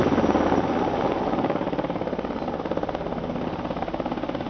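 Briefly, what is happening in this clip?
A twin-engine NH90 military helicopter flying past, with its rotor and turbines making a steady hum made of several tones over a deep rumble.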